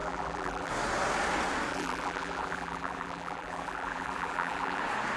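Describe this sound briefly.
Road traffic: vehicles passing close by one after another, about six in turn, each a swell of tyre and engine noise.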